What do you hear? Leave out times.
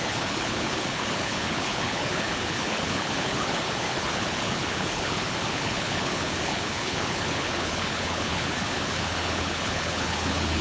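Aquarama Stargate S4 rollover car-wash gantry at work, with a steady, even rush of spraying water.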